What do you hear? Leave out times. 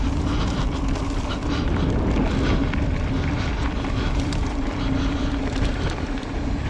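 Wind buffeting the microphone as an electric mountain bike rolls over a dirt singletrack, with a steady low hum from its drive motor under pedal assist. Tyre rumble on the dirt and short knocks and rattles from the bike over bumps.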